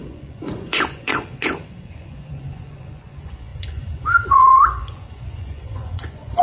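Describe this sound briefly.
Cockatiel whistling.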